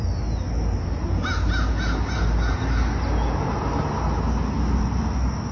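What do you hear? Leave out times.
Outdoor street ambience.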